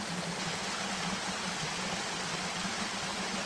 Strawberry creek running through the Berkeley campus.. I was surprised to se a number of craw fish in it...